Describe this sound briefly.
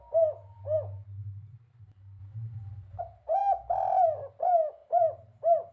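Spotted dove (derkuku) cooing two phrases.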